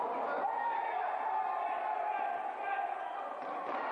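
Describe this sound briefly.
Basketball being dribbled and bounced on a gym floor during a game, over a steady layer of overlapping voices from players and spectators.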